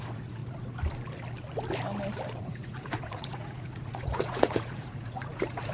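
Swimming-pool water lapping and splashing lightly around people moving in it, with irregular small splashes and drips, the sharpest a few splashes about three-quarters of the way through. A steady low hum runs underneath.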